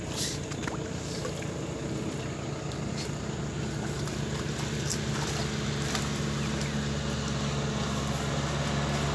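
An engine running steadily at a distance: a low drone that grows slightly louder through the second half.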